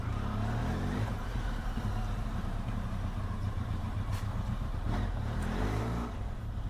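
Benelli TRK502X's 500 cc parallel-twin engine running at low speed as the motorcycle is ridden slowly. The engine note rises and falls about a second in and again near six seconds.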